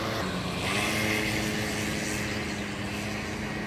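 A road vehicle passing: a steady engine hum with a rush of tyre and air noise that swells about a second in and then slowly fades.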